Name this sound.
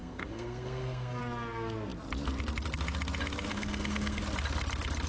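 steam engine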